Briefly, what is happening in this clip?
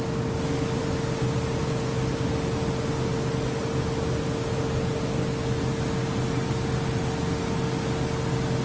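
Atlas Copco variable-speed-drive air compressor running steadily.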